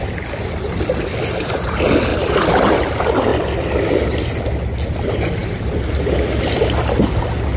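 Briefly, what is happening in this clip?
Wind buffeting the microphone as a low rumble, with sea water washing in soft surges.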